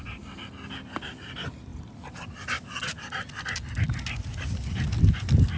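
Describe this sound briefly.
French bulldog panting rapidly and steadily.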